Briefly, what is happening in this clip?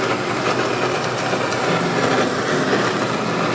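Handheld butane blowtorch flame hissing steadily as it sears the skin of a raw fish fillet.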